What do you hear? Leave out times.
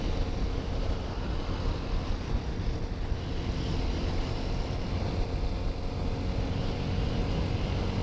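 TVS Apache RTR 200 4V's single-cylinder engine running steadily at highway cruising speed, under heavy wind rush on the microphone.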